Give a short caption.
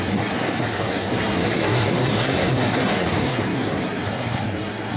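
Mediterranean sea waves breaking and washing over a rocky shore in surges.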